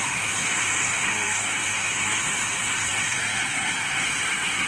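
Diesel engines of two tractors, a Mahindra and a Swaraj, running steadily under heavy load as they pull against each other through their hitched trolleys.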